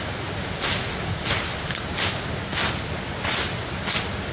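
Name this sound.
knocking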